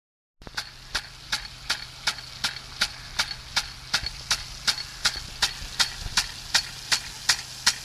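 Impact-driven rain gun irrigation sprinkler running: its swing arm clacks against the water jet in a steady rhythm of about three strikes a second, over the steady hiss of the spray. It starts about half a second in.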